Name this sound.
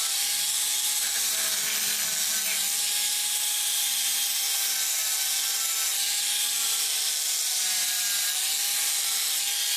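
angle grinder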